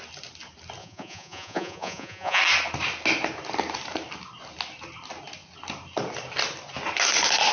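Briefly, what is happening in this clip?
Packing tape and cardboard of a parcel being cut and torn open by hand: irregular scraping and ripping.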